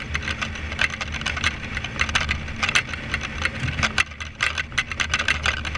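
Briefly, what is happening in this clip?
Inside a moving fire engine's cab: a steady low engine drone with constant rattling and clicking of the cab.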